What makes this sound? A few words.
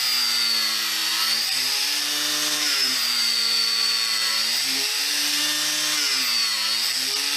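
angle grinder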